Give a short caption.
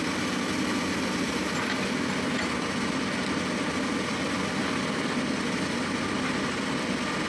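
Komatsu PC200 hydraulic excavator's diesel engine running steadily as it loads soil into a dump truck.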